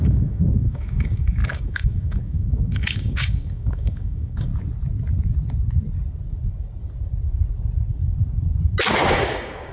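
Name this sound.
pistol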